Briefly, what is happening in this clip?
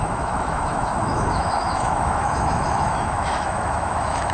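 Steady wind noise buffeting the microphone beside choppy lake water.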